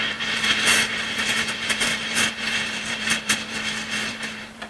Splat! Cakes N Such - The Pulling of Espresso Shots
This is an audio recording of tamping fresh espresso grounds, pulling the shots, and then pouring them into a cup. This audio was captured in a small building in the morning.
Georgia, United States of America, 21 February 2020, ~10:00